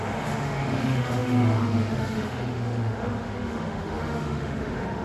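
Several stock car engines running as the cars pass along the front stretch of a short oval: a steady low engine drone whose pitch wavers slightly as the cars go by.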